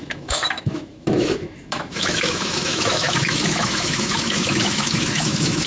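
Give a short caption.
Tap water running into a stainless-steel food-processor bowl in a metal sink while a dish brush scrubs it, with frequent knocks and scrapes of the brush and bowl against the metal.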